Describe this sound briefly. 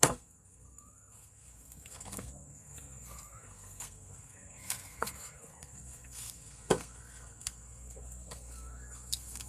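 A knife scraping the charred skin of a pig's trotter in a bucket of water.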